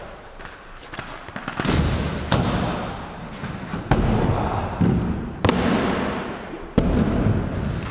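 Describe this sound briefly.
Inline skate wheels rolling hard over a concrete floor and a wooden ramp.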